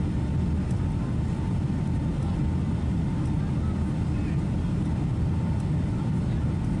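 Steady cabin noise inside a Boeing 757-200 descending on approach: a deep, even roar of airflow and engines, with a faint steady tone above it.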